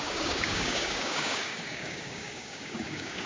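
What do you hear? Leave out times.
Small sea waves lapping and washing on a pebble shore, with wind buffeting the microphone.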